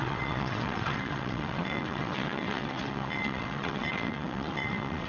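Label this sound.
locomotive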